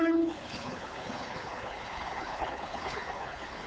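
Locomotive horn holding one steady note that cuts off about half a second in, then the steady noise of a passing train's wheels running over the rails.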